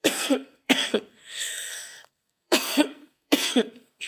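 A woman coughing: two pairs of short, harsh coughs with a breathy intake of breath between them and a small last cough near the end. She has a sore throat.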